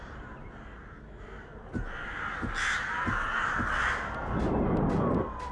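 Crows cawing over a steady hiss of ambience, louder from about two seconds in, with a short rushing whoosh near the end.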